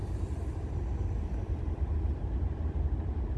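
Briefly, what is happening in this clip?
Steady low rumble of a slowly moving car: engine and road noise, with no sharp events.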